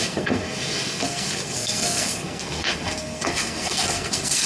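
Cardboard box being opened by hand: scattered scrapes and knocks of the flaps, with a sharp knock about two and a half seconds in, and a short rustle of packing paper near the end.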